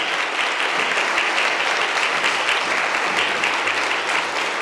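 Audience applauding steadily, a dense clatter of many hands clapping that stops abruptly at the end.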